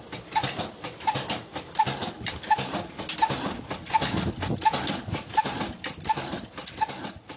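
A slow-running Ruston Hornsby-type single-cylinder stationary diesel engine with a heavy flywheel, running steadily. It gives a regular knock about three times every two seconds, with valve-gear clatter in between.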